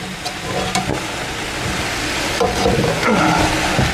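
Vegetables sizzling in a hot cast-iron skillet, the sizzle growing louder. A metal spatula stirs them, scraping and clicking against the pan several times.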